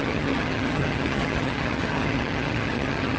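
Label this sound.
hum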